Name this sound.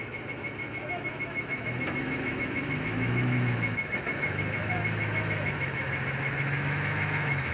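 truck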